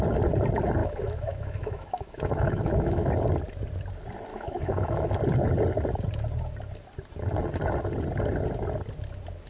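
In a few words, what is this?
water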